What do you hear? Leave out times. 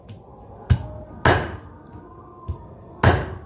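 A blade chopping through raw chicken pieces on a wooden log block: about five sharp chops at uneven intervals.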